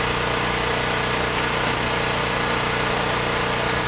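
Steady low mechanical hum of a running engine, holding an even pitch and level without change.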